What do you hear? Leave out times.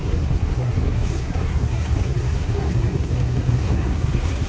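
Tugboat's engine running with a steady low drone while under way with a barge on the tow line.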